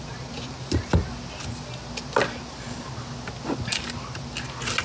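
Slime being tipped from one clear plastic tub into another and pressed down by hand: a few scattered clicks, taps and soft pops from the slime and the plastic, the sharpest about two seconds in.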